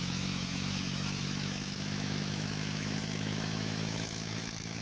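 Diesel tractor engine running steadily at constant speed on a blend of 80% jatropha biodiesel and 20% fossil diesel, with a strong hiss over the engine note.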